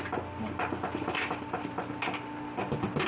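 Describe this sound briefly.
Irregular light taps and clicks on the plastic lid of a bucket as a husky puppy noses and paws at it and a person's fingers tap it.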